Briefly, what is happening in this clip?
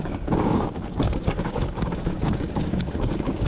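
Specialized Rockhopper hardtail mountain bike rolling down a rocky, gravelly trail partly covered in snow.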